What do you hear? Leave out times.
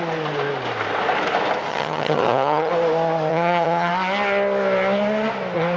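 MG Metro 6R4 rally car's V6 engine at full race revs: the pitch falls as it slows.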